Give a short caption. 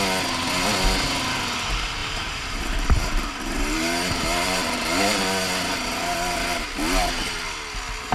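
Two-stroke Husaberg TE 300 enduro bike engine heard from the rider's helmet camera, its pitch rising and falling over and over as the throttle is worked on the trail.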